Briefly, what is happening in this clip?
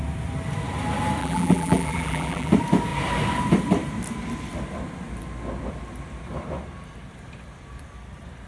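Tokyu Setagaya Line train passing over the level crossing.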